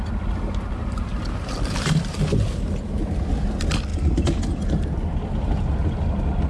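A bass boat's outboard motor running under power as the boat forces its way through willow branches, with several sharp snaps and cracks of branches breaking against the boat about 1.6 to 4 seconds in.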